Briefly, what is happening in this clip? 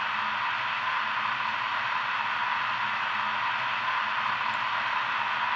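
Sound decoder of a PIKO H0 model of a PKP EU07 electric locomotive, standing still and playing a steady hissing rush with a faint, gently pulsing low hum underneath.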